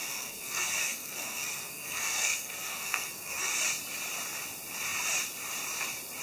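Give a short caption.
Hand saw cutting through a maple log.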